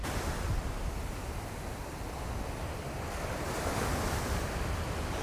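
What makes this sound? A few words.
surf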